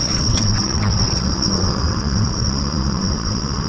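Steady high-pitched insect chorus, with a few faint clicks from handling.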